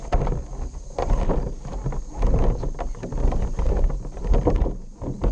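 An RC rock crawler's tyres and chassis knocking and scraping over rocks and dry leaves, an irregular clatter of small bumps over a low rumble, heard from a camera mounted on the truck itself.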